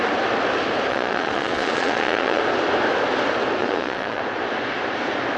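The twin General Electric J79 turbojets of an F-4EJ Kai Phantom II running on the runway: a loud, steady jet roar that eases slightly about three and a half seconds in.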